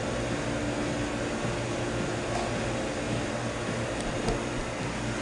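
Steady mechanical hum of room machinery, a low, even drone, with a few faint clicks near the end.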